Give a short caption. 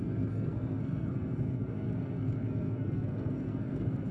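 Steady low rumble inside the passenger cabin of an Airbus A330-200, from its engines and airflow, even and unbroken.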